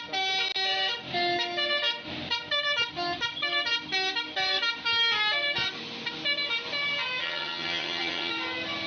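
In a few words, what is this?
bus horn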